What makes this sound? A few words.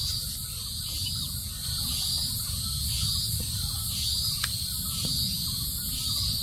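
insects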